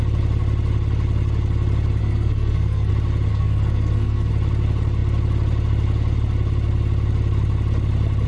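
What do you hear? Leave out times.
Porsche 911 Targa 4S flat-six engine idling steadily.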